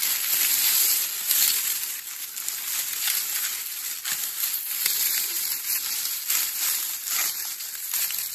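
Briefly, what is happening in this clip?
Dry corn husks and leaves crackling and rustling as ears of corn are husked by hand, a dense run of sharp crackles.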